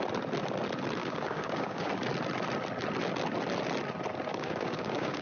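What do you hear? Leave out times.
Wind rushing over the microphone on a moving motorcycle at road speed, with the motorcycle's engine running steadily underneath.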